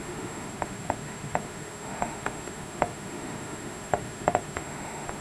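Meltwater dripping from melting icicles and roof snow: about a dozen sharp drips at irregular intervals, several coming close together in the second half.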